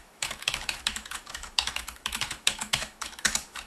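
Computer keyboard typing: a quick, uneven run of keystrokes as a terminal command is typed and entered.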